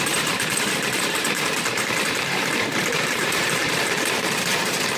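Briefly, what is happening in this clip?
Wire shopping cart rattling as it is pushed along the store floor: a rapid, continuous clatter of the basket and wheels.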